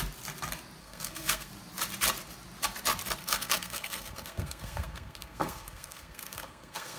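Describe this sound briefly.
Crisp, charred pizza crust crackling and crunching as it is pressed down and cut with a wheel pizza cutter on a wooden board, in irregular sharp clicks.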